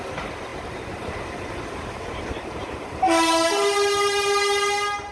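Steady rumble of the train running on the line, then about three seconds in the Class 14 diesel-hydraulic locomotive sounds its two-tone horn: a short low note, then a higher note held for about a second and a half, cut off sharply.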